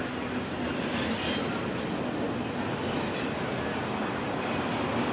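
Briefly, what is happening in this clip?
Double-stack intermodal freight train cars rolling past.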